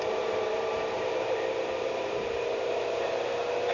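Tokyu 8500 series electric train's traction motors running under power while accelerating, heard from inside the car: a loud, steady whine with several held tones over a rumbling rail noise.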